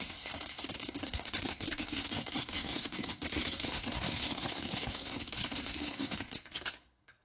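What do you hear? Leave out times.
GBV-WECO Volcano cone fountain firework burning.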